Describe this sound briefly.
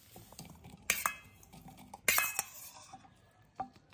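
Cooking utensils knocking and clinking: a wooden spatula against a wok and a spoon against a glass bowl. The sound comes as scattered sharp clinks.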